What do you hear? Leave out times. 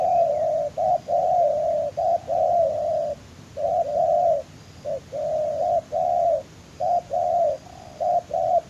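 Spotted dove calls: short, mid-pitched coos repeated almost without a break, in quick runs with a few short pauses. The calls stand in for a live decoy bird, used to lure wild doves.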